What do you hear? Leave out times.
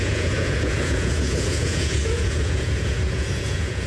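A train passing close by on the tracks.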